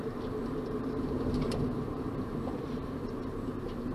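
Steady drone of a van's engine and road noise heard from inside the cabin while driving, with a constant low hum.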